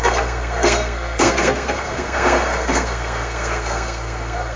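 A Volvo wheeled excavator's diesel engine runs with a steady low drone while its bucket tears at a house wall. Several sharp knocks and clatters of breaking and falling brick and concrete come through in the first three seconds.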